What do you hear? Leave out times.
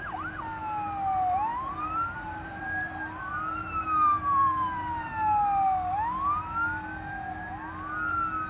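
Airport fire truck sirens sounding.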